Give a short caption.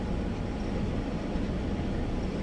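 Volvo coach driving at highway speed, its engine and road noise heard steadily from the driver's cab.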